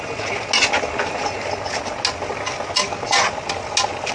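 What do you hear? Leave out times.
Metal spatula knocking and scraping against a large aluminium pan while stirring a panful of bok choy leaves. About a dozen sharp clinks come at uneven intervals over a steady faint hiss.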